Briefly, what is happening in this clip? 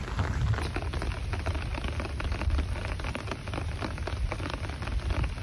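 Steady rain falling, heard as an even hiss dotted with many small drop ticks.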